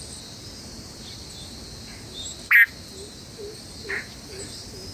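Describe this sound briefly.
Bulbuls chirping, short scattered calls over a steady high-pitched hiss.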